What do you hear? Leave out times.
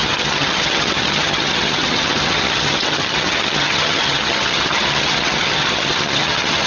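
Steady rain-like hiss with scattered light ticks and a faint high band running through it.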